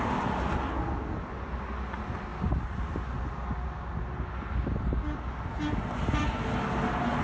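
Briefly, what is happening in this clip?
Highway traffic passing below: trucks and cars going by.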